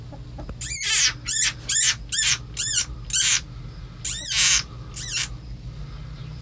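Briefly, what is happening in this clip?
A frog's distress screams.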